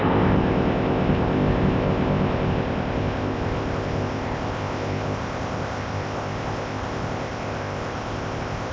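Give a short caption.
Steady rush of water from the Ras el Ma mountain spring and the stream it feeds, with no pitch or rhythm.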